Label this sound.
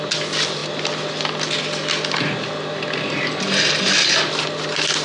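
sewing machine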